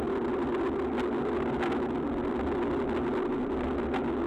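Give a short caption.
Loud, steady rumble of wind and rolling vibration on a Maginon action camera's microphone, carried on a bicycle moving along a paved cycle path, with a few faint ticks.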